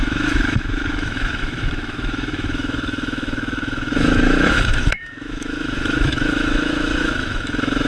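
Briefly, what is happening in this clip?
Dirt bike engine running steadily while being ridden, with scattered knocks and rattles from the bike going over a rough trail.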